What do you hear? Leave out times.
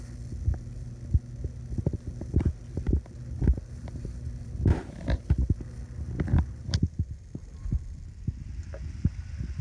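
Handling noise from a hand-held camera: irregular low thumps and rubs on the microphone, with a faint steady low hum behind.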